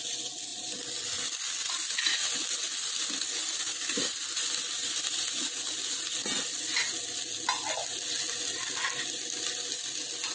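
Ridge gourd peels, shallots and tomatoes sizzling as they are sautéed in a nonstick pan, with a steady hiss. A steel perforated ladle stirring them makes scattered light clinks and scrapes against the pan.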